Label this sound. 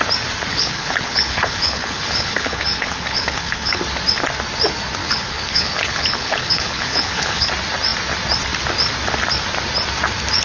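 bird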